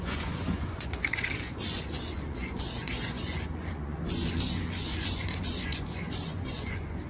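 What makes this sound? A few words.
spray paint can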